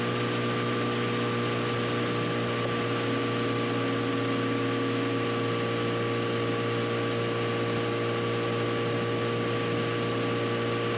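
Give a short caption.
Yamaha FJR1300's inline-four engine running at a steady speed while the motorcycle cruises, its pitch holding level throughout, under a steady rush of noise.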